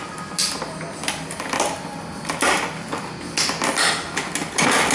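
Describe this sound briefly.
Cowboy boots stomping on and trampling model train buildings: repeated crunching, cracking and clattering of the broken pieces underfoot, in bursts of several steps with short pauses between them.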